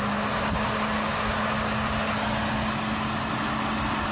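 Electric radiator cooling fan of a Chevy Impala running, switched on from a scan tool as a test: a steady rush of air over a steady motor hum.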